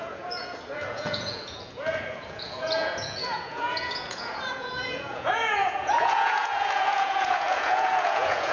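The sound of a basketball game in a gymnasium: shouting voices, the ball bouncing on the hardwood and sneakers squeaking. About five seconds in, the voices rise into a louder, sustained yell from the crowd and players.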